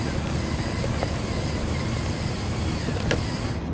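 Drivetrain of a LEGO Technic RC car, two Power Functions L-motors and plastic gears, whirring steadily as it drives over dirt and grass, heard from a camera mounted on the car. A couple of sharp clicks, the louder one about three seconds in.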